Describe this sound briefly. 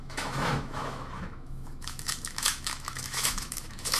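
Trading card pack wrappers crinkling and tearing as packs are opened, with cards rustling as they are pulled out; a string of short, irregular rustles and clicks.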